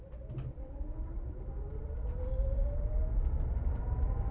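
Electric drivetrain of a 1972 VW Bus EV conversion whining as the bus accelerates from a standstill in third gear on a slight hill, the whine rising steadily in pitch before levelling off, over a low rumble of road and wind.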